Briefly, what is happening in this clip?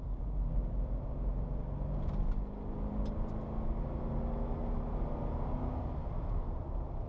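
A 1999 GMC Suburban's 5.7-litre V8 and road noise heard from inside the cab as the truck accelerates from low speed up to highway speed.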